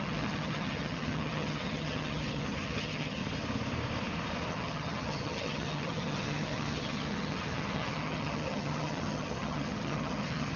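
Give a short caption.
UH-60 Black Hawk helicopter running on the ground, its twin turboshaft engines and main and tail rotors making a loud, steady noise.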